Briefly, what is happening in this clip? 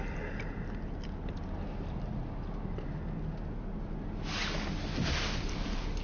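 Car interior noise: a steady low engine and road rumble.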